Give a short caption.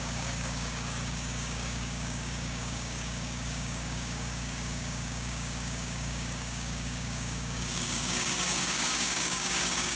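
Pressure washer engine running steadily while water is sprayed.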